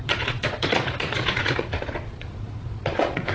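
Typing on a computer keyboard: an irregular run of key clicks, then a few separate taps near the end.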